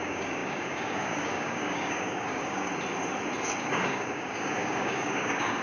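Heavy-duty industrial vacuum cleaner running with a loud, steady rush of suction as its nozzle is worked along the floor, with a brief sharper burst of noise about four seconds in.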